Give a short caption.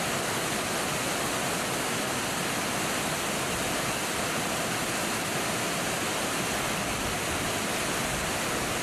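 Loud, steady rush of whitewater rapids: a continuous even roar of churning river water.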